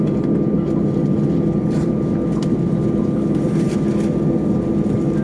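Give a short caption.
Steady cabin drone inside an Airbus A320 on the ground, from engines at idle and the air conditioning, with two low hums and a thin higher whine held constant throughout.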